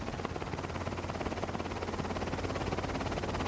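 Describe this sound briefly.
Helicopter rotor and engine noise heard from on board: a steady, rapid low chop that runs on unchanged.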